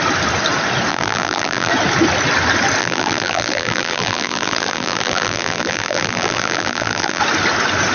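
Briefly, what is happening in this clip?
Rocky creek flowing over boulders and stones: a steady rush and trickle of running water.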